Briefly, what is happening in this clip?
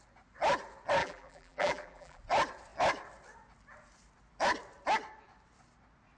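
Dutch Shepherd barking at a decoy in a bite suit. About eighteen loud, sharp barks come mostly in quick pairs, with short pauses between them and a longer lull late on.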